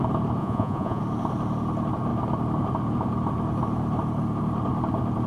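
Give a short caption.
Boat's outboard motor running steadily as the jon boat travels across the water.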